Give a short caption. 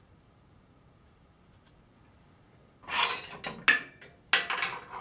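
A few clanks and knocks of steel parts being handled.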